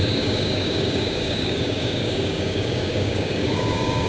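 Steady rush of air over a glider's canopy and airframe on final approach with the spoilers open, heard from inside the cockpit. A faint brief tone sounds near the end.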